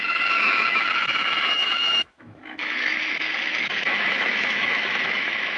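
Sawmill power saws on an old film soundtrack: a band saw whining steadily as it cuts wood, a short break about two seconds in, then a larger saw running with a noisier, steady whir.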